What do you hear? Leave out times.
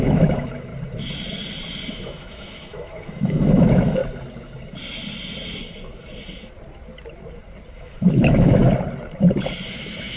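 Scuba diver breathing through a regulator underwater, about eight breaths.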